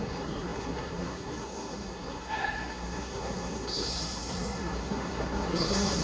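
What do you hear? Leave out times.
New York City subway train running along a station platform: a steady rumble of steel wheels on rail, with brief high wheel squeals now and then.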